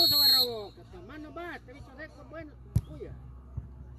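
A short, loud referee's whistle blast over a shout at the start, then scattered voices of onlookers. About three seconds in comes a single sharp thud as the beach soccer ball is kicked.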